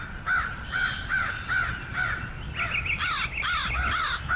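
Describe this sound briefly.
Crows cawing in repeated runs of about five calls.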